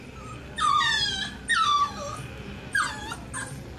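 Boxer puppy whining: three high-pitched whines, each falling in pitch, the first two longer and the third short.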